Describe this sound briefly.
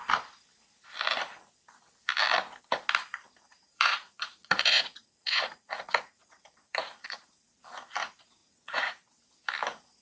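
Paper karakuri toy's cardboard mechanism scraping and crunching as it is turned by hand, driving the paper train around its track.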